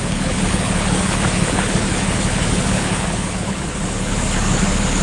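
A vehicle engine running with a steady low hum under an even rushing noise of wind or road.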